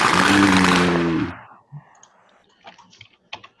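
Sound from a fireworks cake's demo video: a loud rush of noise with a low tone underneath for about a second and a half, cut off abruptly. A few scattered computer clicks follow.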